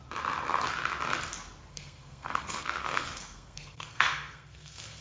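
Paint being worked on a canvas on the floor: two spells of rough scrubbing, then a single sharp knock about three and a half seconds in.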